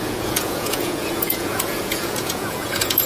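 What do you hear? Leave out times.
Irregular light metallic clicks, taps and jingles from hands and tools working on a Honda 125 motorcycle's front end during a steering-head bearing job.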